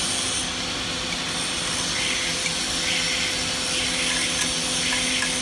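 Steady machinery hum and hiss, with a few light metallic clicks near the end as a spanner is worked against the steel cutting die's guide post.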